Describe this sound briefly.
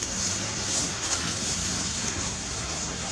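Steady outdoor background noise, a low rumble with hiss.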